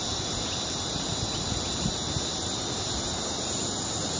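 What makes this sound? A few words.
insects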